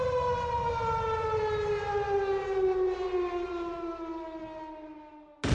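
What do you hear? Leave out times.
A siren winding down, its wail with many overtones sliding slowly lower in pitch and fading away.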